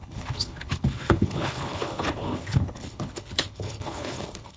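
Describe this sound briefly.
Bubble wrap crinkling and rustling as fragile items are unpacked from a cardboard box by hand, with many sharp clicks and light knocks.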